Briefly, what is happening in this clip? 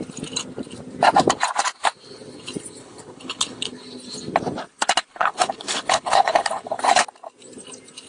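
Rusty metal parts of an old Feuerhand hurricane lantern rattling, clinking and scraping as it is handled and taken apart, with irregular sharp knocks.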